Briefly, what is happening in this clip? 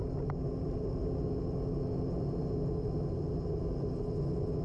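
Motor vehicle running at a steady pace: a continuous engine drone and road rumble that holds its pitch.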